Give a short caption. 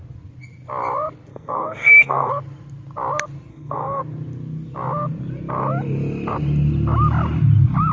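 Grey francolin calling.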